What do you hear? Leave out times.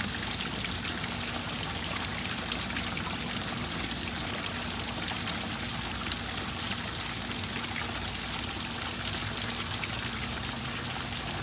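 Small rock waterfall splashing steadily into a koi pond, with rain falling on the pond's surface.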